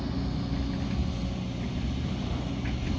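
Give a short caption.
Diesel engine of a JCB backhoe loader running steadily under working load.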